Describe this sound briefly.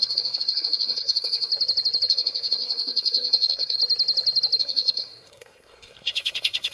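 A recorded songbird giving long, very fast harsh trills of evenly repeated high notes, the rough 'tembakan kasar' (shooting) phrases.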